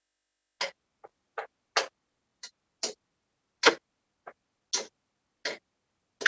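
A spoon stirring a sauce in a pan, knocking and scraping against the pan in about a dozen short, irregular strokes, roughly one every half second to second; the loudest come about three and a half seconds in and near the end.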